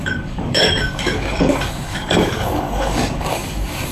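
Metal forks and spoons clinking and scraping against clear glass bowls while children eat noodles, a few separate clinks with short ringing tones.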